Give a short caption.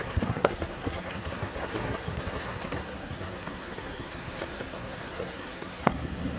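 Several horses galloping away, an irregular clatter of hoofbeats over a steady hiss.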